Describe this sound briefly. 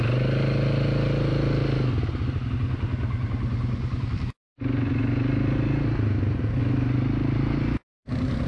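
ATV engine running steadily under way, a constant hum with a rough mechanical edge.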